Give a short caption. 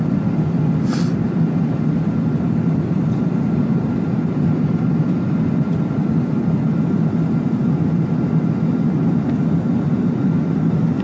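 Jet airliner cabin noise heard through the window seat on approach with flaps extended: a steady deep rumble with hiss and a faint steady high tone, broken by a few brief clicks.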